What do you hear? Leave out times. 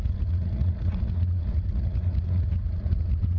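Steady low rumble of wind buffeting and road vibration picked up by a handlebar-mounted GoPro in its housing while a bicycle is ridden along a street, with a few light knocks.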